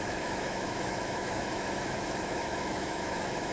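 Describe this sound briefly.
Air compressor for paint spraying running steadily, an even mechanical hum with no change in pitch or level.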